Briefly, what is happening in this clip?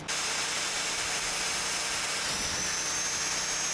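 Magnetic drill with an annular cutter: a few quieter scrapes and knocks.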